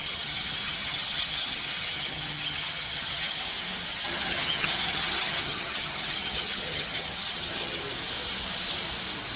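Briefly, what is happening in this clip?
Steam hissing steadily from a standing steam locomotive in steam.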